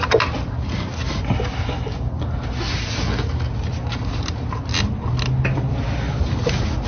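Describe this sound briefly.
Plastic thermostat housing being handled and pushed onto the engine over the coolant tube's O-ring.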